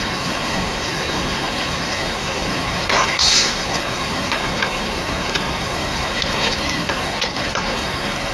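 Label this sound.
airsoft rifle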